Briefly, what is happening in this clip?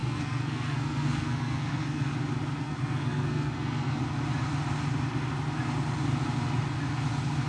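New Holland FX450 self-propelled forage harvester running steadily under load as it cuts and chops standing wheat for wholecrop silage, together with a New Holland tractor pulling the trailer alongside: a constant low machine drone that holds level throughout.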